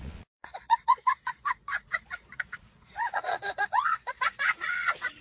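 A young boy laughing hard in rapid, high-pitched bursts. The laughter starts abruptly about half a second in.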